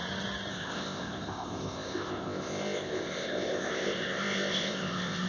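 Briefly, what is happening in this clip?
A car's engine is revved up and down over and over while its tyres skid and squeal as it spins in tight circles on concrete.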